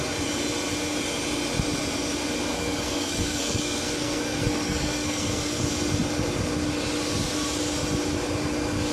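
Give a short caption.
Hydraulic power unit running steadily, with a constant hum, as the telescopic cylinder moves the raised dump body.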